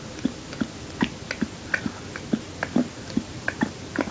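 Soft, wet clicking and gulping sounds made inside a closed mouth with puffed cheeks, repeated about three times a second in a fairly even rhythm. This is the repeated mouth action of the breath-smoke trick, done with the lips kept shut.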